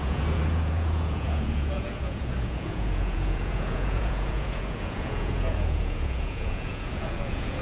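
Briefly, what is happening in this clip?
Busy city street ambience.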